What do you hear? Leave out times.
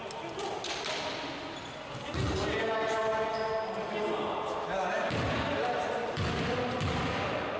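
A basketball bounced a few times, slowly, on a wooden gym floor as a player dribbles at the free-throw line before his shot. Voices call out in a large, echoing hall.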